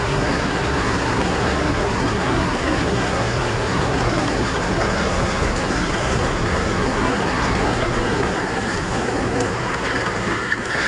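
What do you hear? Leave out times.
Onboard sound of a Sodi RT8 rental kart's engine running hard at racing speed, loud and continuous, mixed with a dense rush of wind noise over the kart-mounted camera's microphone.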